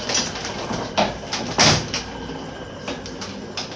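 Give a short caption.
A 50-year-old letterpress platen press running.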